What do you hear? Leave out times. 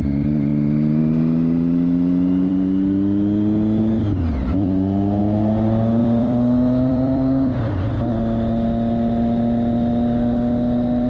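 Motorcycle engine at a low, steady rumble.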